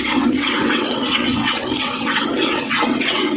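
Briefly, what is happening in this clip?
Milk squirting from a cow's teats into a steel bucket during hand milking, a steady run of quick squirts into the pail.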